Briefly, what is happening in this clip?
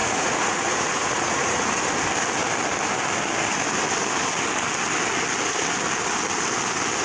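Heavy monsoon rain falling steadily: a dense, even hiss of rain on the surfaces around.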